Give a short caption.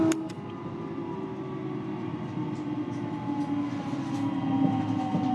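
Onboard running sound of a JR West 223 series train with Hitachi IGBT-VVVF inverter control: the traction motors' whine falls slowly in pitch over wheel and rail noise as the train slows on its approach to a station.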